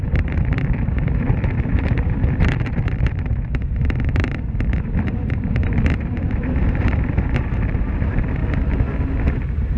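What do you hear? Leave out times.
Polaris RZR XP 1000 side-by-side driving on a gravel track: its parallel-twin engine running steadily under load, with tyre and gravel noise and frequent knocks and rattles over bumps.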